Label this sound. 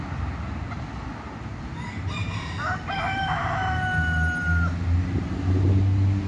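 rooster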